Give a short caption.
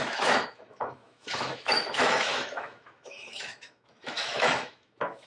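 Wooden floor loom clattering through repeated weaving strokes: the beater swings against the cloth and the loom's parts knock and rattle.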